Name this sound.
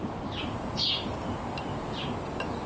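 bird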